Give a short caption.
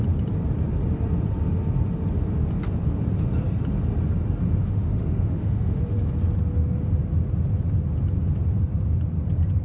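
Cabin noise inside an Airbus A320ceo descending on approach with flaps extended: a steady, loud rumble of engines and airflow, with faint whining tones that shift slightly in pitch.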